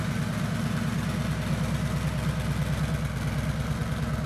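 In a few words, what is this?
motorcycle engine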